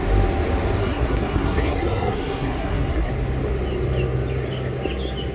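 Small birds chirping in short rising and falling calls, more of them in the second half, over a steady low mechanical hum.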